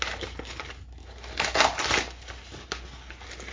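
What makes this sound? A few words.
paper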